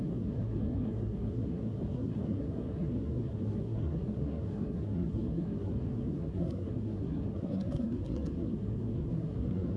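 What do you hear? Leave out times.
Steady jet engine and airflow noise heard inside an airliner cabin during the climb after takeoff: a low, even rumble.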